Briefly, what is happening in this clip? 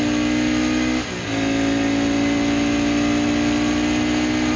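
Classic racing motorcycle engine at full throttle, pulling up through the gears with four quick upshifts, each a brief break before the note climbs again.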